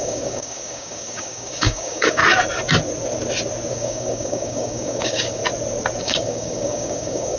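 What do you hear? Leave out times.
Slime being squeezed out of plastic containers and dropped into a glass dish of slime: faint scattered clicks, crackles and soft squishes.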